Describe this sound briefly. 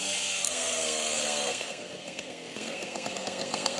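WSK 125 motorcycle's single-cylinder two-stroke engine being ridden hard, its pitch rising and falling over and over as the throttle is opened and closed and gears change.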